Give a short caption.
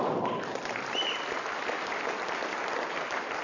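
A bowling ball lands on the lane with a thud just after release.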